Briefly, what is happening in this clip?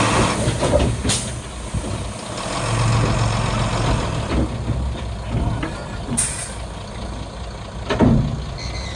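Heavy diesel earthmoving machinery working.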